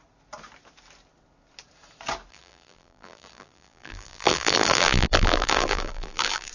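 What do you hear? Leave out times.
Fried-chicken delivery packaging being opened: a few small rustles and knocks.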